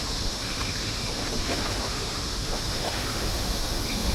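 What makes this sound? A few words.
crow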